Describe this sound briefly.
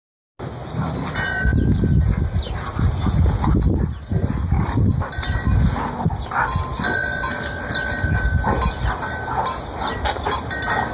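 Two Labrador retrievers play-fighting: irregular scuffling and short dog vocal sounds.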